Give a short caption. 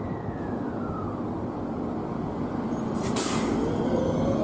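JR West 521 series electric train pulling away, the whine of its traction motor inverters climbing steadily in pitch as it accelerates.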